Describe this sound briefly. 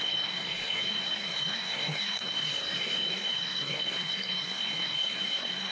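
Steady high-pitched drone of rainforest insects, two unbroken tones, over a constant hiss of stream water. A few faint sharp clicks.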